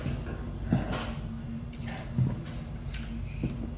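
Slow footsteps on a hard corridor floor, three soft steps about a second and a half apart with some scuffing, over a low steady hum.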